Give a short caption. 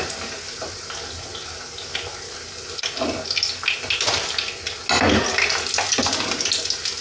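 Potato snacks frying in hot oil in a pan.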